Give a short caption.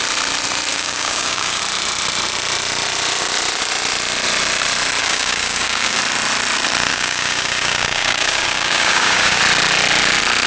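Quarters sliding and pouring out of a tilted plastic tub into a plastic bucket.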